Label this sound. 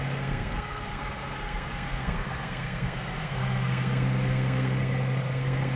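truck engine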